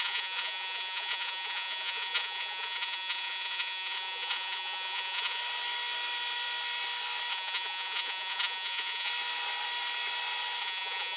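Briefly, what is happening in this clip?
Small milling machine spindle driving a twist drill into aluminium bar.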